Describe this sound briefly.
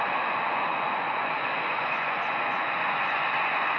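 F-22 Raptor jet engines running together on the ground: a steady, even rush of jet noise with a faint high whine over it.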